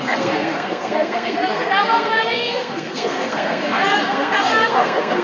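Indistinct chatter of people's voices, overlapping and unclear, in a large indoor hall.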